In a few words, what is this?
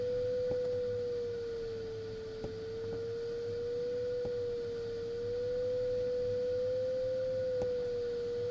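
variometer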